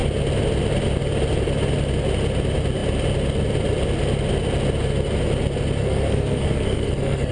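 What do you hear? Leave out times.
Helicopter in flight heard from inside the cabin: rotor and engine running steadily, a loud, even noise heaviest in the low end, with no change through the stretch.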